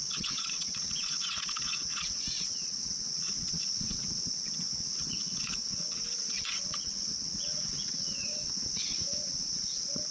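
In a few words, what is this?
insects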